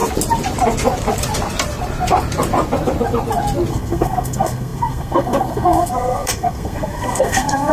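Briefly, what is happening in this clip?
A pen full of chickens, mostly black Shamo game birds, clucking among themselves in many short, overlapping calls, with a few sharp clicks.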